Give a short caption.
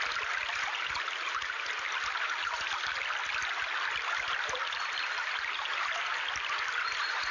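Shallow rocky stream flowing over and around stones, a steady rush of running water.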